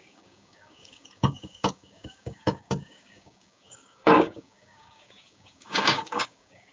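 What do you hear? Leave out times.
Handling noise.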